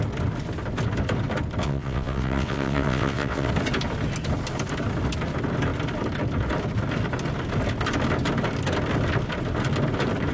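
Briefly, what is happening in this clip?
Rain falling on a car's roof and windshield, heard from inside the car: a steady hiss with many sharp ticks of drops striking.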